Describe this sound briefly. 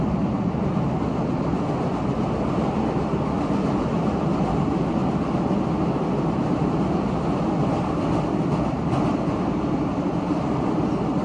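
MBTA Red Line subway train heard from inside the car, running through the tunnel: a steady, loud rumble of wheels on rails and motors.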